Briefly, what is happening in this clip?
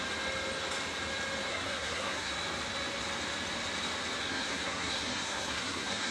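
A long container freight train's wagons rolling past on the rails.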